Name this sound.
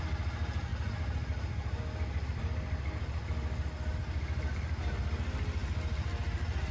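motorcycle engine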